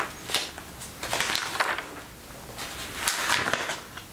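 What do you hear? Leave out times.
Pages of a large glossy magazine being turned and handled.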